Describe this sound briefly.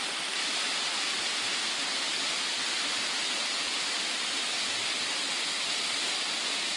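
Small waterfall pouring over a rock ledge and splashing onto the rocks below: a steady, unbroken rush of falling water.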